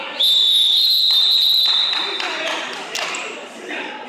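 Wrestling referee's whistle blown in one long, loud blast of about two seconds, stopping the action on the mat, over the murmur of the crowd.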